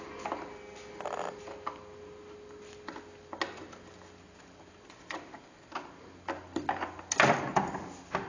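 Hand wire strippers clicking and snipping as insulation is stripped off the light's wire ends, with scattered small handling clicks. A louder rustling knock comes near the end.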